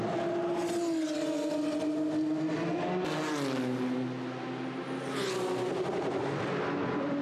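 Group C prototype race cars running at speed, several engine notes overlapping and dropping in pitch as the cars pass and pull away. The sound changes abruptly about three seconds in.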